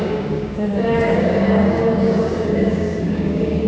Sv. Bartolomej Prayers - Sv. Bartolomej
Prayer at the 11:30 am Mass Service of an April Saturday